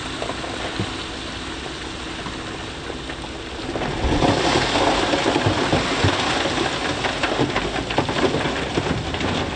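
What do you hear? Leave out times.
Heavy diesel earthmoving machinery working.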